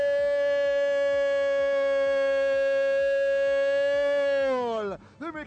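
A football commentator's drawn-out goal cry: one "gol" held at a single steady pitch for about six seconds, its pitch falling away near the end.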